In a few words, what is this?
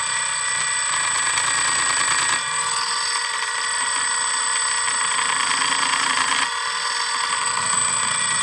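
drone motor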